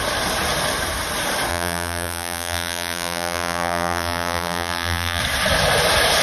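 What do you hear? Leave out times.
Small sea waves washing up a sandy beach and breaking around boulders.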